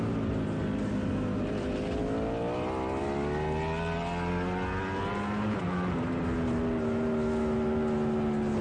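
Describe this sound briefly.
Ducati Panigale V4 engine running hard.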